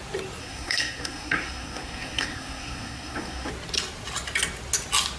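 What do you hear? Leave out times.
Pliers and wire handled against a metal fixture: a scattering of sharp metallic clicks and small knocks.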